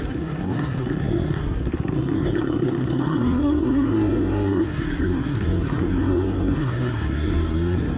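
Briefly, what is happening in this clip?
GasGas EX 250F four-stroke single-cylinder dirt bike engine heard from on board, its pitch rising and falling over and over as the throttle is worked along a bumpy trail.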